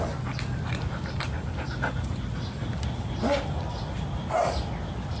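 A cat crunching dry kibble from a metal tray: a run of short, sharp crunches and clicks. Two louder short sounds come about three and a half and four and a half seconds in.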